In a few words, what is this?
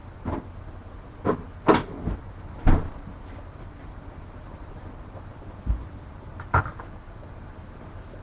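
kitchen knocks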